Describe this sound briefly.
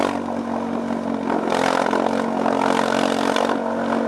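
Arctic Cat 700 ATV engine running hard and revving as it ploughs through deep flood water.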